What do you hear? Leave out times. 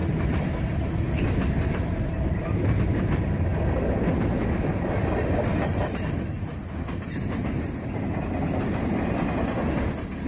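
Cars of a long mixed freight train rolling past close by: a steady rumble and clatter of steel wheels on the rails, with high-pitched wheel squeal on and off.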